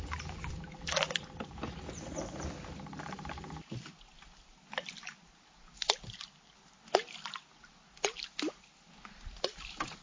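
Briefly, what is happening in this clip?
Water sloshing and dripping around a small rowing boat on a lake.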